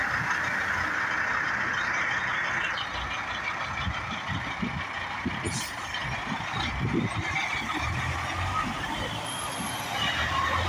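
Road traffic dominated by a semi truck's diesel engine running low and steady, with a pickup truck driving past in front of it; uneven low rumbles swell through the middle.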